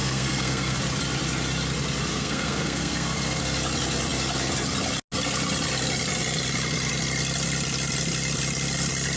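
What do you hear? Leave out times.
Freshly rebuilt Chrysler flathead straight-six of a 1958 Dodge Power Wagon running steadily on its own, just after catching on its first start on fuel from its tank.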